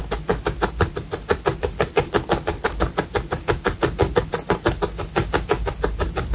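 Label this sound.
felting needle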